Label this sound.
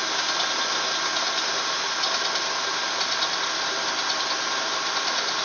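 milling machine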